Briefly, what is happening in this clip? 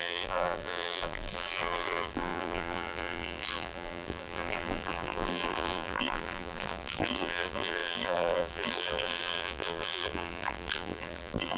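Close-miked eating: a person chewing a mouthful of rice and pork by hand.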